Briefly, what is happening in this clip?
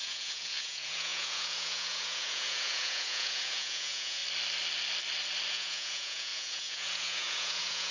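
Angle grinder cutting through a steel chain, with a steady high grinding hiss.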